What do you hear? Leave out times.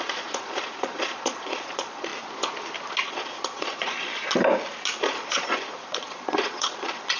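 Close-up chewing and crunching of raw carrot and chicken.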